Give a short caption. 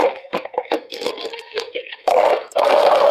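Ice crunched and chewed between the teeth close to the microphone.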